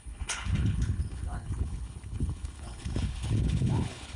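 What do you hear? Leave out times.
Dorper sheep bleating now and then.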